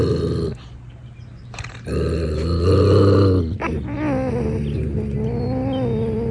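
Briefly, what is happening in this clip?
Bobcat growling with a raw chicken drumstick clamped in her jaws. The growls are long and wavering.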